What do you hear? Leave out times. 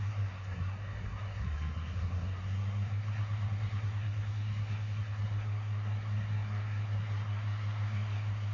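Heavy diesel engine of earthmoving equipment running with a deep, steady throb.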